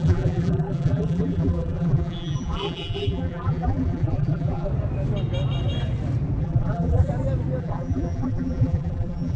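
Busy street traffic: a steady rumble of vehicle engines, with horns tooting briefly about two and a half seconds in and again about five and a half seconds in.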